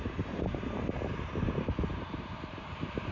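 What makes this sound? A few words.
jet airliner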